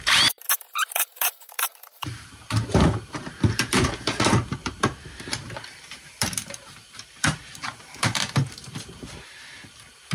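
A cordless screwdriver runs briefly at the start, then scattered clicks and knocks as an old modem's circuit board and its screws are worked loose and handled on a workbench.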